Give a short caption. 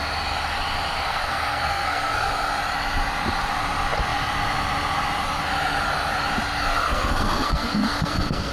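Electric heat gun blowing steadily, a rushing hiss with a constant hum, as it warms scratched paint protection film on a car door so the film's self-healing top layer can close the scratches.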